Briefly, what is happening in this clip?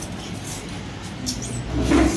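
Foam-board pieces of a model jet fuselage rubbing and knocking together as they are fitted and pressed into place by hand. There are scattered small clicks.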